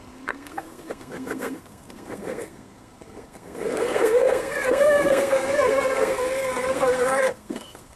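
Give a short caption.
Inmotion V11Y electric unicycle's hub motor whining under heavy load as its tyre spins in loose dirt on a hill climb.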